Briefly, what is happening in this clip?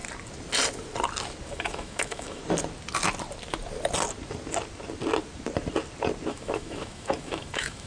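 Close-up biting and chewing of crunchy sauced chicken wings: the crisp breading cracks and crackles in quick, irregular bursts with each bite, between wet chewing.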